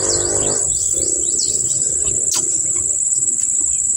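Steady high-pitched drone of forest insects, with short falling chirps repeating several times a second in the first second or two and a single sharp click about two and a half seconds in.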